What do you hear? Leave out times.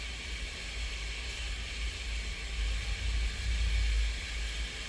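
SEPECAT Jaguar's Rolls-Royce Turbomeca Adour turbofan starting.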